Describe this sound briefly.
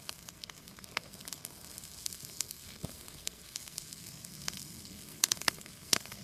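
Rice frying in a wok-style pan over a wood fire, a steady sizzle with a metal ladle scraping and clicking against the pan as it is stirred and tossed.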